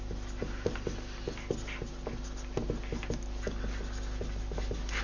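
Marker pen writing on paper: faint, irregular scratches and ticks as a line of working is written out, over a steady low hum.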